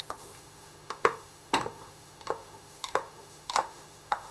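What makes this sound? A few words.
milk jug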